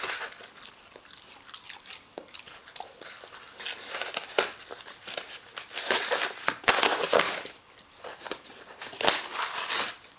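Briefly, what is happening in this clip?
A dog tearing and chewing cardboard and paper: irregular bursts of crinkling and ripping with sharp crackles, separated by quieter pauses.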